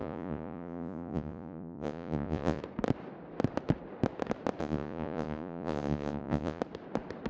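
Aerial fireworks: a steady hiss of burning effects with a few sharp cracks. About two seconds in, a dense run of cracks and pops begins, several a second.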